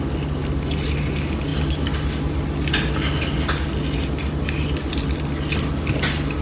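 Lime being pressed in a hand-held lime squeezer: faint squishing and a few soft clicks over a low steady hum.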